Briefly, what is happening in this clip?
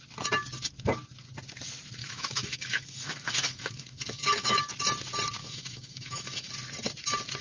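A slab of dried Ajax cleanser paste being crushed by a rubber-gloved hand in an aluminium foil pan.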